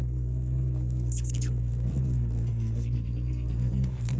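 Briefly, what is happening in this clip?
Hummingbirds hovering right at the microphone: the steady low hum of their wingbeats, wavering a little in pitch as they shift position, with short, sharp high chips scattered throughout.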